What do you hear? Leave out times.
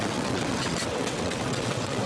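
Narrow-gauge train running, heard from an open-sided passenger car: steady rumble of wheels on rail with frequent clicks and clatter over the track.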